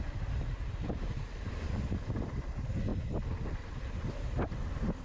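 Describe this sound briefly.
Mountain bike descending a dirt trail at speed: steady wind rumble on the rider's camera microphone over tyre noise on the dirt, with frequent short knocks and rattles from the bike over bumps.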